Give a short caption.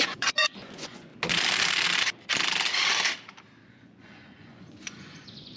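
Cordless impact wrench hammering at a very tight tine-holder bolt on a rotary power harrow: a string of short rattling bursts.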